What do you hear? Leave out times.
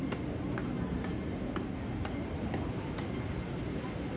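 Steady low rumble and hum of an underground metro station's passageways.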